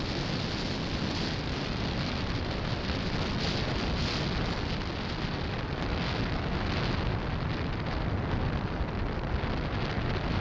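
Steady, loud rush of airflow and propeller noise picked up by the microphone of a small camera mounted on a flying RC model airplane, with a few short knocks near the end.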